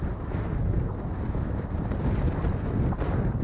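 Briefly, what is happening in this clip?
Wind rushing over a GoPro Hero 6 Black's microphone as a mountain bike is ridden along a road. The loud, steady rumble is broken by many small knocks and rattles.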